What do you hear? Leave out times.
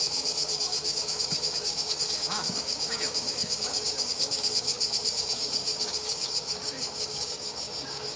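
Continuous high-pitched buzzing of an insect chorus with a fast, fine pulse, holding steady throughout. A faint steady lower hum runs beneath it.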